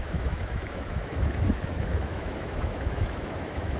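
Mountain stream rushing and splashing over stones, a steady rushing noise with a low rumble coming and going underneath.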